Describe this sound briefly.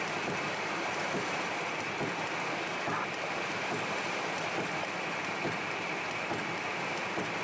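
Heavy thunderstorm rain falling on a car's roof and windshield: a steady, dense patter.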